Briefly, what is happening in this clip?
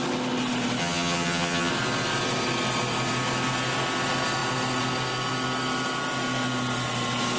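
Scag zero-turn riding mower's engine running steadily while mowing grass.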